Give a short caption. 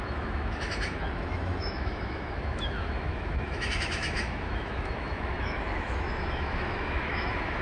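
Outdoor town ambience.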